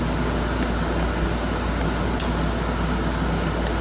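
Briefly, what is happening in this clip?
Steady mechanical hum, like a fan or air-conditioning unit running.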